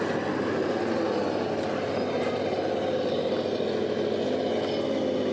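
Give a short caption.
RC scale crawler's electric motor and gear drive whining as it crawls slowly over rocks. The pitch wavers up and down with the throttle, over a steady background rush.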